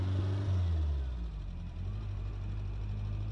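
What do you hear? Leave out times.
Meyers Manx dune buggy's 1935 cc air-cooled Volkswagen flat-four running under way.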